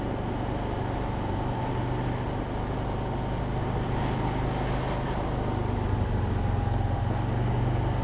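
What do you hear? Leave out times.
A vehicle's engine and road noise as it drives slowly along a narrow road: a steady low drone that swells a little now and then.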